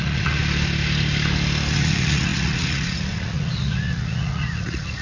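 An engine running steadily nearby, a constant low hum, with a few short bird chirps about four seconds in.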